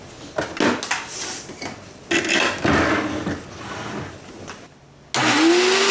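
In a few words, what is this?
wet vacuum cleaner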